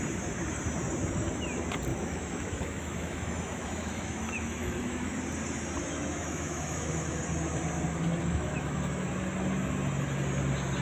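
Steady rushing wind and water noise of a motorboat ride, with the boat's engine running underneath. A low steady hum comes in about two-thirds of the way through.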